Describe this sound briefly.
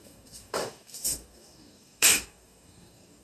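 Mostly near silence, broken by a few soft clicks and knocks of the phone being handled.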